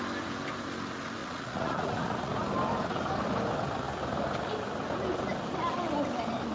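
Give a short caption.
Car engines running close by in street traffic, a steady low hum.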